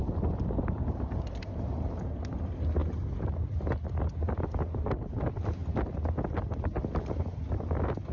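Wind buffeting the phone's microphone in the open bed of a moving pickup truck, over a steady low rumble of the truck and its tyres on the road. From about three and a half seconds in, frequent sharp clicks and knocks sound through it.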